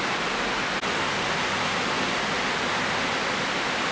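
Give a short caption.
Heavy tropical downpour: a loud, steady hiss of rain pouring down, unchanging throughout.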